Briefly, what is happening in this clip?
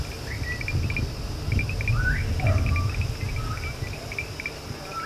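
Night-time outdoor ambience: crickets chirping in quick short pulses, with a few short rising calls mixed in and a steady low rumble underneath.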